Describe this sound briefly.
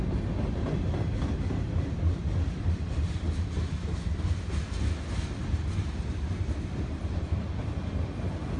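Freight train cars of a manifest train rolling past: steady rolling noise of steel wheels on rail, with occasional clicks as wheels cross rail joints. The passing cars are covered hoppers and flatcars.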